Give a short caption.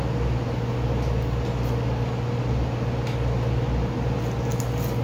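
Steady low machine hum filling the room, with a few faint rustles and crinkles of masking tape being peeled off a painted plastic helmet.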